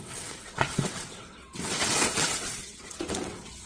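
Dry straw rustling and crackling as it is handled and pushed into an empty glass aquarium, with a few sharp clicks in the first second and a longer rustle in the middle.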